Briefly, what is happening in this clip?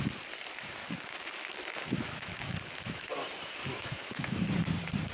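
Small twig campfire crackling, with many sharp pops scattered throughout, and a few low, dull bumps.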